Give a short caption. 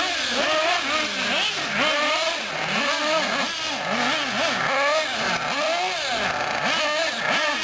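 Small nitro engines of Team Associated SC8 1/8-scale radio-controlled short course trucks revving up and dropping back over and over as the drivers throttle on and off, two or more engine notes rising and falling over one another.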